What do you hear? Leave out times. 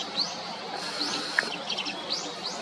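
A flock of Eurasian tree sparrows chirping and chattering.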